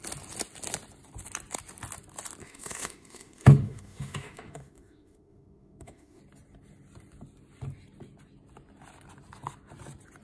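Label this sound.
plastic wrap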